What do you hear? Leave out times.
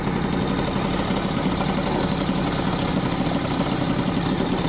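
Outboard motor running steadily, pushing an inflatable boat at trolling speed: an even engine hum with no change in pace.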